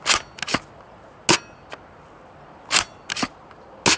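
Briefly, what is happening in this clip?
Worker Seagull spring-powered foam half-dart blaster fired over and over.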